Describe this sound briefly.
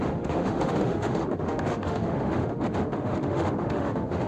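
Steady running noise of a passenger train, heard from an open coach door: wheels rumbling on the rails, with wind buffeting the microphone.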